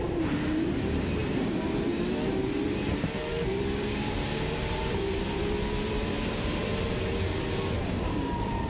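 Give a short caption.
Drag race car's engine running, heard from inside the cockpit.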